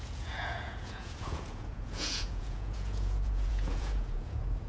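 A woman crying softly: a faint whimper early on and a sharp sniff about two seconds in.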